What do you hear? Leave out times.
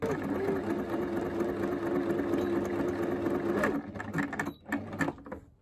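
Electric sewing machine stitching fabric.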